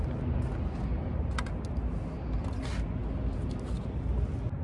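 Steady low rumble of wind buffeting a phone microphone outdoors, with two short knocks, one about one and a half seconds in and one about three seconds in.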